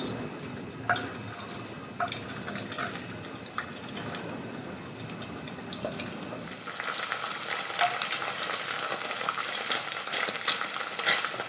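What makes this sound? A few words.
deep frying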